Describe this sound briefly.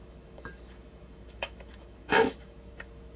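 A wooden spoon knocking, clinking and scraping against a glass measuring cup as sauce ingredients are spooned in and stirred, in scattered irregular strikes over a faint steady hum.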